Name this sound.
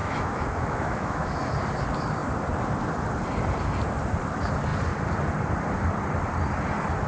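road traffic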